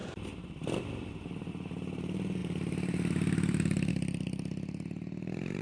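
Harley-Davidson Twin Cooled High Output 103 cubic inch V-twin motorcycle engine running, building in level and then revving up near the end.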